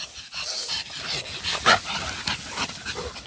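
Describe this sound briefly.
Dogs making short whimpers and yips, over rustling and footsteps on a path through bracken.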